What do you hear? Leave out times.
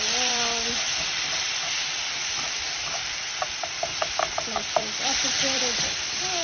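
Rice, onions and freshly added diced tomatoes sizzling in hot olive oil in a pot while being stirred.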